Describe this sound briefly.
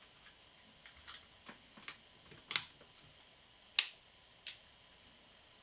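Irregular sharp plastic clicks and taps.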